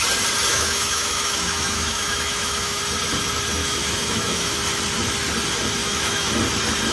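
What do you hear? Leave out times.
Cordless drill spinning a rotary dryer-vent cleaning brush on a flexible rod inside the vent duct.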